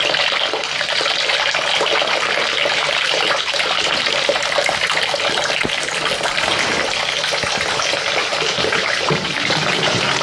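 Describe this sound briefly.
Water running steadily from a bathtub tap into the tub, with occasional knocks.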